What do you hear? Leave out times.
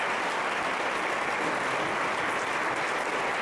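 Audience applause, steady and loud, welcoming a speaker to the podium.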